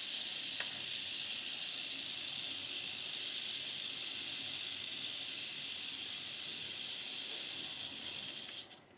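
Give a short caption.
Mojave rattlesnake rattling its tail.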